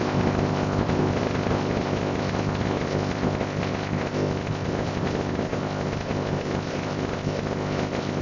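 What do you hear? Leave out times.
Steady, even rush of aircraft engine and airflow noise, heard from aboard an aircraft in flight, with no change in level.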